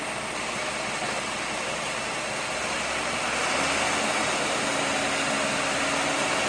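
Loaded sand dump truck's diesel engine running steadily, a little louder from about three and a half seconds in.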